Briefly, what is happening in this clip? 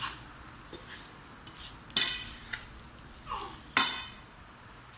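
Wooden spoon stirring raw beef and onions in a non-stick frying pan, knocking against the pan now and then.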